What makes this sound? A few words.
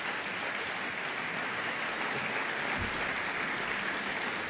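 audience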